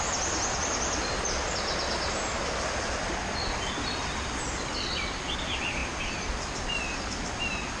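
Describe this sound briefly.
Woodland birds chirping and trilling over the steady rush of a forest stream.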